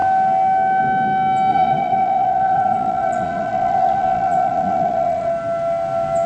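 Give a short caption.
Outdoor civil defense sirens sounding a tornado warning: a steady alert tone of two close pitches held together, its loudness swelling and dipping as the sirens sweep round.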